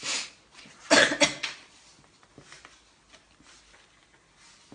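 A young woman coughing twice, about a second apart, the second the louder, then faint small scratches and ticks of a pen writing on paper.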